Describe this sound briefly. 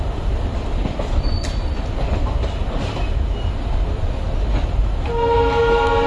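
Indian Railways passenger coaches rolling past over jointed track and points, with a steady deep rumble, clickety-clack and several brief high wheel squeals.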